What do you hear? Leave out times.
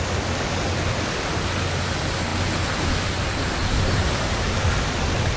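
Steady rushing noise of wind on the microphone and rumble from a moving golf cart travelling along a paved cart path.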